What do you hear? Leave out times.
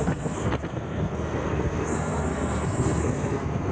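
Wind buffeting the microphone on a moving vehicle, over the steady engine and tyre noise of trucks driving along the road.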